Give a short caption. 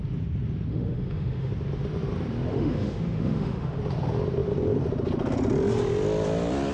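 Engine of a ridden vehicle running steadily.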